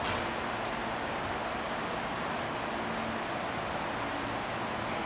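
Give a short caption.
Steady rushing background noise with a faint low hum underneath, unchanging throughout.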